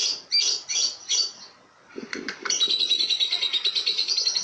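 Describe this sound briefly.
Small blue caged parrot calling: bursts of shrill, rapid chirps.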